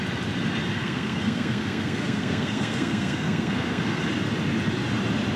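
Florida East Coast Railway double-stack intermodal well cars rolling past at speed: a steady, unbroken rumble of steel wheels on rail.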